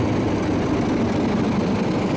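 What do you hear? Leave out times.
CFR Class 60 diesel-electric locomotive pulling a passenger train out of a station.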